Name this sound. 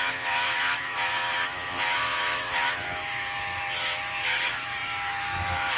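hair clipper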